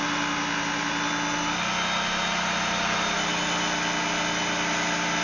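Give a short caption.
Work Sharp belt-type electric knife sharpener running steadily, its small motor humming and its abrasive belt hissing as a fillet knife blade is drawn through the guides.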